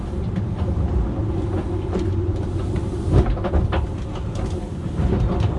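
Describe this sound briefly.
Sailing yacht driving through heavy seas: a steady low rumble of water and wind against the hull, with scattered knocks and clatter.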